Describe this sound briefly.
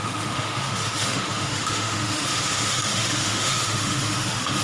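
Pork pieces sizzling in a wok with freshly added soy sauce, as a spatula stirs and scrapes them, clicking against the wok at irregular intervals. A steady low hum runs underneath.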